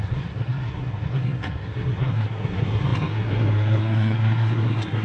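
Twin marine diesel engines of a Leopard 45 catamaran running steadily in reverse at about 1000 rpm, pulling back against the set anchor to test its holding; the drone grows a little louder partway through.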